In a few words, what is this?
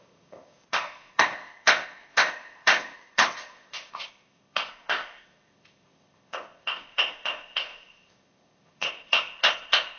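mallet and chisel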